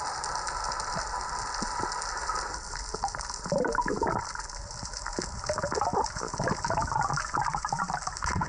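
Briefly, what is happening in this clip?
Underwater water noise as a freediver swims: muffled rushing and gurgling with irregular knocks and thumps.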